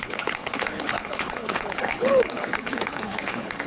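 A small group of people clapping, with the separate claps distinct and irregular.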